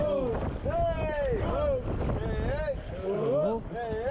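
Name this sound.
chanting voices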